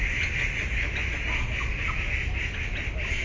Birdsong, Sony PCM D50 + Soundman OKM II